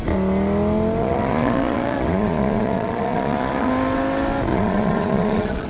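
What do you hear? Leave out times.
Audi RS3's turbocharged 2.5-litre five-cylinder accelerating hard through the gears, heard through its Integrated Engineering intake and exhaust: the revs climb.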